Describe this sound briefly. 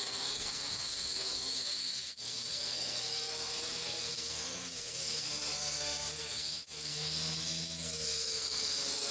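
Blade mQX quadcopter in flight: a steady whine and buzz from its motors and propellers, rising and falling in pitch as the throttle changes. The sound cuts out abruptly for a moment a few times.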